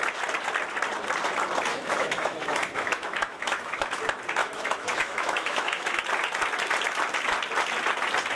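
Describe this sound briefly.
A roomful of people applauding, steady dense clapping that breaks out suddenly.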